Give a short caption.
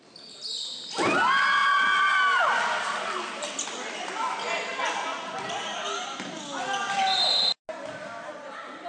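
A basketball bouncing on a hardwood gym floor during play, with players and spectators shouting loudly over it.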